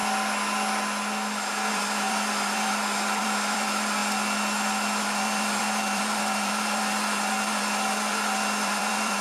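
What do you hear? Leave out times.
Electric meat grinder running steadily while meat and back fat are pushed through and ground, its motor giving a constant hum with several higher steady tones above it.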